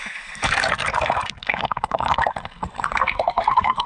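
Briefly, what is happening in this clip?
Water splashing and sloshing against a mask-mounted GoPro at the surface.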